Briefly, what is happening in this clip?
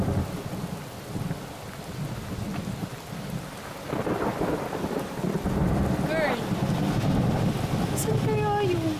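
Steady rain with a low, uneven rumble of thunder.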